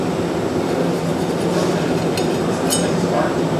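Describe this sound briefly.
Steady noise of a glassblowing hot shop's furnaces and reheating chamber, with a few sharp metallic clinks.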